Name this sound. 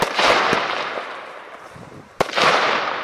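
firework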